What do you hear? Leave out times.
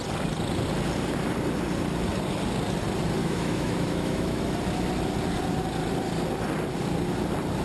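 Racing go-kart engine running hard under the driver, its pitch climbing and dropping back several times as the throttle is opened and eased, with wind rushing over the microphone.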